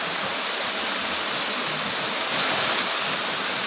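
Water pouring from a fish pond's drain outflow into the pool below: a steady rushing splash that holds at one level throughout.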